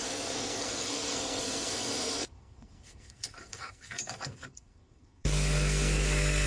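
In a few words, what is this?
bench grinder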